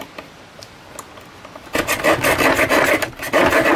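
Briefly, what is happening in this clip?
A multi-tool's small folding saw blade, on a SOG Paratool, cutting into wood.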